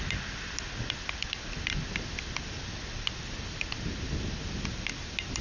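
The first raindrops of a thunderstorm striking a GoPro camera: faint, sharp ticks at an irregular pace, about a dozen, over a low, steady rumble.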